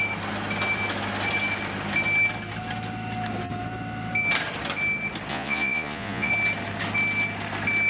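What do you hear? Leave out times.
2004 IHI 35N mini excavator's Isuzu three-cylinder diesel running while the machine moves, with its travel alarm beeping at a steady rate.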